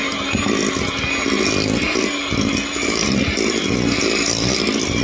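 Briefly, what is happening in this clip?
Electric hand mixer running steadily, its beaters mixing cookie dough in a stainless steel bowl.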